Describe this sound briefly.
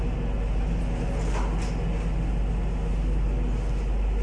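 Steady low drone of ship's engine-room machinery, heard from inside the main engine's enclosed scavenge space.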